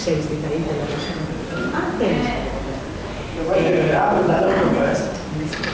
Lili Dessyla, Corfu, Greece - Lili Dessyla Square (Venetian Well) - Πλατεία Λίλη Δεσσύλα (Βενετσιάνικο Πηγάδι)
Locals chatting.
ZOOM: H4N